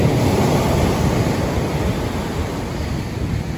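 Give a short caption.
Ocean surf breaking and washing up the sand, with wind buffeting the microphone.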